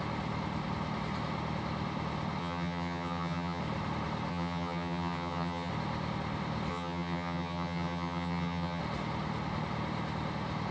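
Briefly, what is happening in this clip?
Caterpillar 955 track loader's diesel engine idling steadily.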